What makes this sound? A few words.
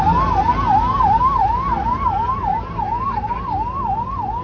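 siren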